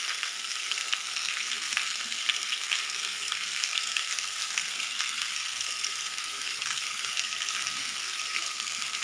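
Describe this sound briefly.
Steady rain falling on a wet tiled courtyard and the leaves of trees: an even, unbroken hiss of many small drops.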